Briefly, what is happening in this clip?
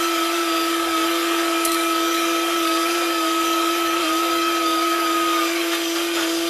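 Steady multi-tone whine of a small high-speed motor.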